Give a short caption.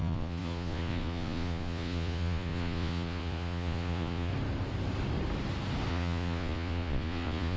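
Wind buffeting the microphone over the rush of churning river rapids as a motorboat speeds across them, with a low steady engine drone underneath.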